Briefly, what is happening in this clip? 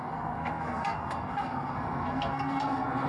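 Scattered light metallic clicks and taps as a retaining clip is worked by hand against the exhaust flap valve linkage of a BMW 340i, not yet seating in its groove.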